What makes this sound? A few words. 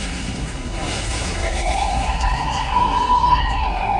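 explosion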